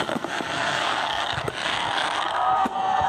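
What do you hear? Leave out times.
Aerial fireworks display: a dense, continuous barrage of shell bursts popping and crackling.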